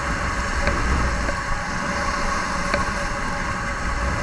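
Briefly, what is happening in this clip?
Skis running downhill on a groomed piste with wind on the microphone.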